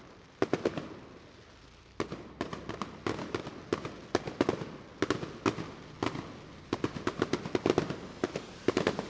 London Borough of Haringey, Greater London, UK - Fireworks, North Hill, London N6
Recorded using Roland CS10EM Binaural Mics into a Zoom H4n